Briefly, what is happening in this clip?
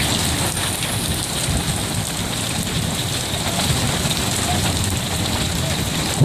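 Steady rain falling on wet concrete and puddles, a constant hiss and patter.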